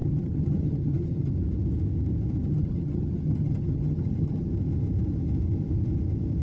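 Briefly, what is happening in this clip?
Steady low roar of a Boeing 777's jet engines and airflow, heard inside the passenger cabin while the airliner climbs after takeoff.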